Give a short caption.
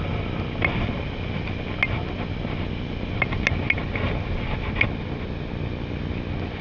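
Steady rush of a shallow, rocky stream, with scattered sharp clicks and knocks.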